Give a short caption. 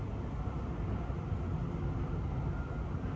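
Steady running rumble of an MRT metro train on elevated track, heard from inside the leading car, with no pauses or sudden changes.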